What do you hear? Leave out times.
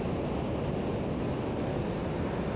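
Alpine mountain river rushing over rocks and rapids: a loud, steady white-water noise. Its hiss brightens and dulls abruptly a few times.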